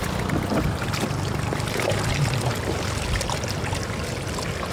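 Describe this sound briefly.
Shallow floodwater trickling over a muddy path, dotted with frequent short splashes and slaps as stranded catfish flop and hands grab them in the water.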